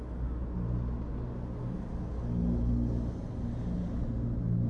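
Antonov An-22 flying over, its four turboprop engines with contra-rotating propellers making a deep drone. The low tones pulse as they swell and fade.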